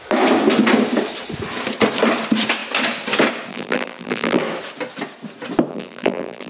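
A flat board and a bent sheet-steel rocker panel knocking and scraping against each other and the concrete floor as a man kneels on the board to squeeze the panel's bend tighter. Irregular knocks and scrapes, starting abruptly just after the beginning.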